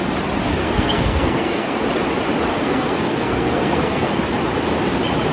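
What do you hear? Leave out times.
Animas River rushing past, a steady loud roar of fast-flowing water.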